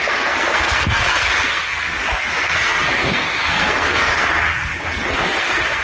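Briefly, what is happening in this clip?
Small waves on Lake Michigan washing steadily on the shore.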